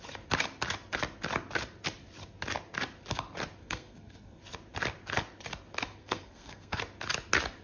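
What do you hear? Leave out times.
Oracle cards being shuffled by hand: a quick, irregular run of crisp card clicks and flutters.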